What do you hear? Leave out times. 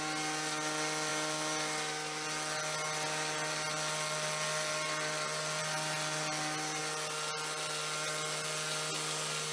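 Leaf blower running at a steady speed, its motor humming over a loud rush of air as it blows debris off a garden border.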